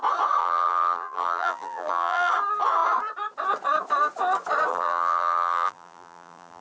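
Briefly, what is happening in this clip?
A flock of hens clucking and squawking loudly and continuously, many calls overlapping, which sounds like hungry birds waiting to be let out and fed.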